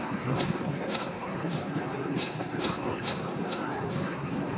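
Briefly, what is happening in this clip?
Hair-cutting scissors snipping through a section of long hair.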